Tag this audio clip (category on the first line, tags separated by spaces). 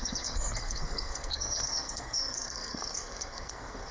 Soundscapes > Nature
phenological-recording soundscape